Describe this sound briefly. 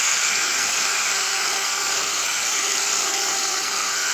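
Dong Cheng plunge router running steadily at high speed while its bit routes a carved floral pattern into a wooden board; the sound swells a little several times as the cut loads the bit.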